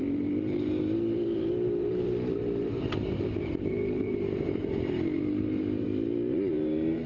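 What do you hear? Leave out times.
Yamaha Blaster's single-cylinder two-stroke engine, heard from on board while the quad is ridden along a dirt trail. It revs up and down over and over, its pitch repeatedly climbing and falling with the throttle.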